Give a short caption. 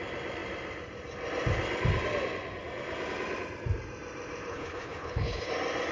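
1/14-scale RC excavator's electric motors and gears whining, the pitch rising and falling as the boom, arm and bucket move, with occasional low knocks.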